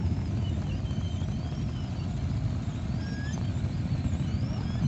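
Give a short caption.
Motorcycles pulling three-wheeled carts running slowly past on a wet road in rain, a steady low rumble with a hiss over it. A thin high whistling tone wavers up and down through most of it.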